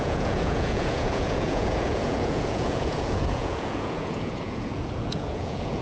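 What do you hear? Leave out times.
Water rushing steadily over a concrete spillway and rocks, with wind buffeting the microphone.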